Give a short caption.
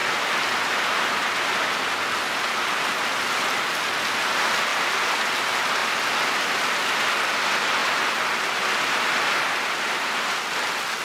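Heavy downpour: a steady hiss of rain on roofs, trees and ground, with water streaming off a roof edge.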